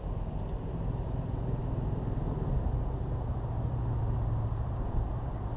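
A low, steady rumble of a distant engine, with a hum that swells from about halfway through and eases off near the end.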